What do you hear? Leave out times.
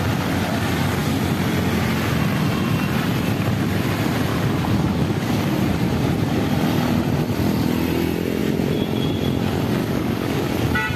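Road traffic driving through floodwater in heavy rain: motorcycle and auto-rickshaw engines running over a steady wash of rain and splashing water.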